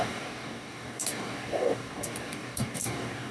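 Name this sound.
computer mouse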